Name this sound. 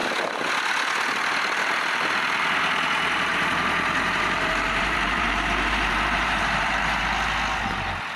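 tractor engine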